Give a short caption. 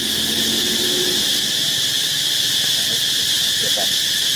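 Steady chorus of insects in the forest, an unbroken high buzz at an even level. A few faint short low calls break in now and then.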